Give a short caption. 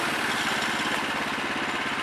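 Gas engine of a Woodland Mills portable bandsaw mill running steadily under load while the band blade saws through Douglas fir, a dense hiss over the engine note.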